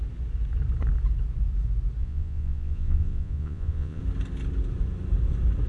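Toyota Land Cruiser 120 rally car driving hard over a rough dirt track, heard from inside the cabin: a heavy, steady low rumble of engine and running gear, with a faint knock about a second in.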